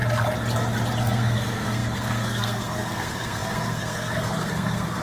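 Water churning steadily in a heated rooftop pool, over a steady low hum.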